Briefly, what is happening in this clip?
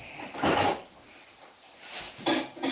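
Dishes and cutlery being cleared away: about five separate knocks and clinks.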